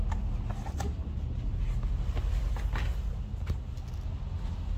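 A few light, sharp clicks and taps from the iPad and its new screen being handled on a workbench, over a low steady hum.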